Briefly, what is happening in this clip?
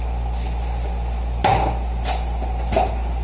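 Glasses and dishes clinking and knocking at a kitchen sink as they are washed and set down.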